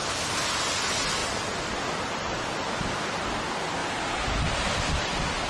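Waterfall: water falling straight down a rock drop with a steady rushing noise.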